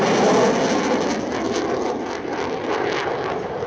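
Jet noise from a CF-18 Hornet's twin General Electric F404 engines as the fighter passes and climbs away. The loud, rushing noise eases slowly, with a rough crackle through the middle.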